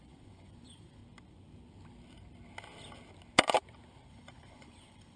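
Handling noise from landing a small panfish on spinning gear: a brief, loud clatter of sharp knocks a little past halfway as the rod is swung toward the bank, over faint steady background noise.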